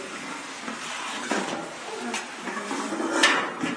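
Clinks and light clatter of objects being picked up and moved aside, with a few sharp knocks, the loudest near the end.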